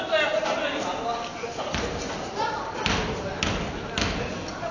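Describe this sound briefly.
A basketball bounced on a hardwood gym floor.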